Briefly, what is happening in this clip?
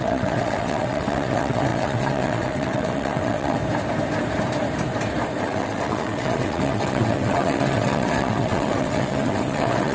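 Non-woven fabric roll cutting machine running steadily, its motor turning the mounted roll while it cuts to a set size.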